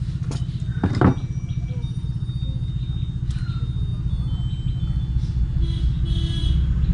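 A motor engine running steadily with a low, pulsing rumble, and one brief loud sound about a second in.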